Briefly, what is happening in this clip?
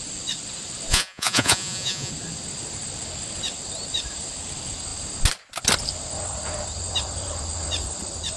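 Single shots from a Bergara BMR bolt-action .22LR rimfire rifle fired from a bench rest.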